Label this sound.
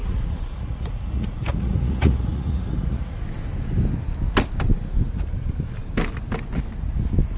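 car seat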